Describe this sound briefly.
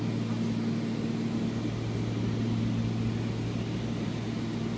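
Small propeller aircraft's engine droning steadily in flight, heard from inside the cabin, with a constant low hum.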